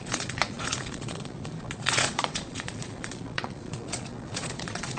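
Toy packaging crinkling as it is handled, in soft irregular crackles, with a louder flurry about two seconds in.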